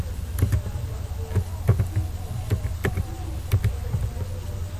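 Computer keyboard keys clicking as a few characters are typed slowly and unevenly, over a steady low hum.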